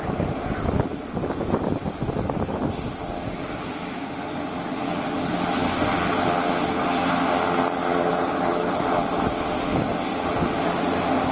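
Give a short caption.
Turbine aircraft running close by: a steady engine drone with a pitched whine and a rushing hiss.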